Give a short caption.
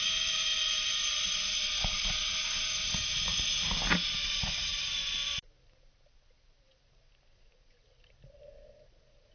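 A zip-line hammock's trolley running down the cable: loud wind rush with a steady whine of several held tones.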